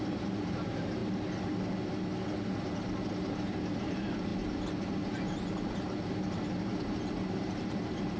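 Boeing 767-300 taxiing, heard inside the cabin: its jet engines at idle make a steady hum with two low tones over a rumble.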